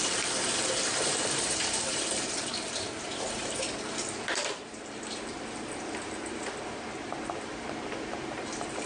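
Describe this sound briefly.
LG top-loading washing machine agitating its drum of water.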